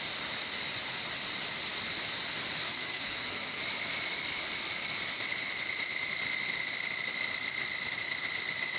Recorded with a pair of DPA4060's into a Marantz PMD661
TX, USA, 26 October 2015